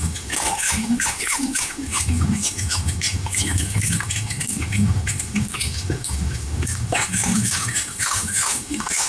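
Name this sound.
animal chewing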